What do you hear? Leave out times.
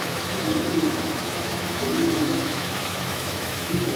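Chopped tomatoes sizzling steadily in hot oil in a non-stick karahi while being stirred with a plastic slotted spatula.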